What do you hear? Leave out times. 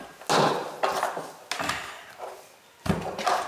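Clear plastic packaging bag crinkling and rustling as it is pulled off a new mini pressure washer, with several dull thumps as the unit and its box are handled and set down.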